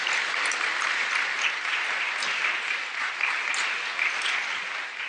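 Audience applauding, fading away toward the end.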